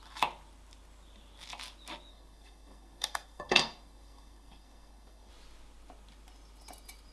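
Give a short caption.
Kitchen knife slicing strawberries on a wooden chopping board: irregular sharp taps of the blade striking the board, with soft crunches as it cuts through the fruit.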